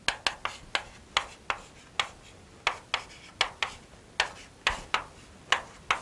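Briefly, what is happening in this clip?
Chalk writing on a chalkboard.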